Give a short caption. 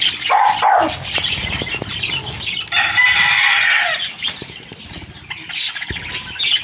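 A flock of budgerigars chattering and chirping, with wings flapping and splashing as birds bathe in a shallow tray of water. Louder chirps stand out several times over the steady chatter.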